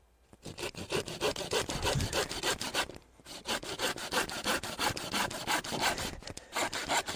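Hand saw cutting through a piece of wood in quick back-and-forth strokes, starting about half a second in, with a brief pause partway through before the sawing resumes.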